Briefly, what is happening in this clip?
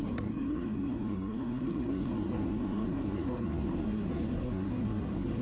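MAZ-205 articulated city bus running between stops, heard from inside: a steady engine and drivetrain drone with a constant low hum.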